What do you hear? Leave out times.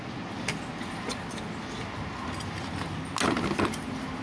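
Plastic GM door lock actuators and a metal mounting bracket being handled and set down on a board: a few scattered clicks and clacks.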